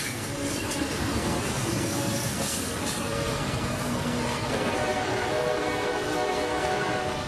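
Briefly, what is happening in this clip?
Norfolk Southern freight locomotive sounding its horn as it passes the crossing.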